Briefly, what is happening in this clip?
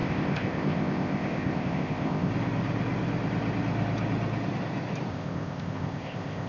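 An engine running steadily, a continuous low rumble.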